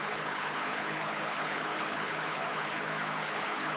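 Steady background hiss with a faint low hum, unchanging throughout, with no distinct sound events.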